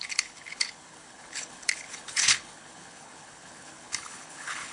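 Small clicks and taps of a plastic transforming toy figure being handled and set down on a cloth, with a louder brief rustle about two and a half seconds in.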